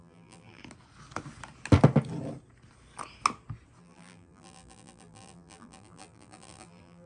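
Plastic pieces of a Play-Doh barber shop toy being handled, with scattered knocks, the loudest about one and a half seconds in, then a fast run of small clicks. A simple tune starts near the end.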